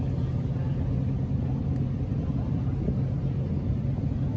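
Tour boat's engine running with a steady low rumble.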